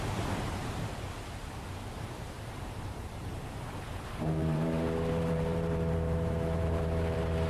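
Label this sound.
foghorn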